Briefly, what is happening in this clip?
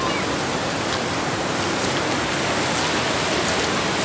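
Sea surf washing up the beach: a steady rush of shallow, foamy water running in and out over wet sand.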